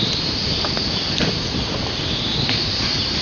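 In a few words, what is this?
insects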